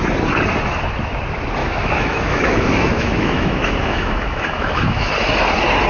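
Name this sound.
waves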